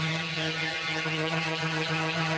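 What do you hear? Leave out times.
Corded electric random orbital sander running at a steady speed while sanding the plastic underside of a motorcycle pillion seat cover, keying the surface for resin. A steady motor hum with a high, gritty edge from the pad on the plastic.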